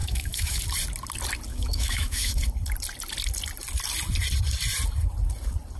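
Water trickling and dripping off a flat stone slab as it is lifted out of a muddy puddle, over a steady low rumble.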